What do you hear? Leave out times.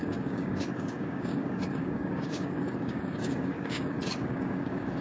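Steady machine-like background hum, even in level, with many faint scattered ticks and clicks.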